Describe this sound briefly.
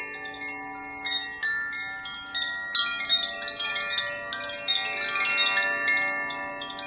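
Wind chimes jingling without a break, with many high metal tones struck in quick clusters and ringing over one another.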